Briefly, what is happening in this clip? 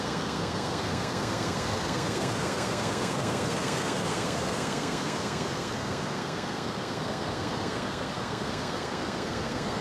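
Ocean surf.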